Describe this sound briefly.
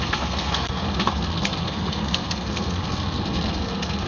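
Butter chicken gravy simmering and bubbling in a pan on a gas stove, under a steady low rush, with a silicone spatula stirring and scraping the pan now and then.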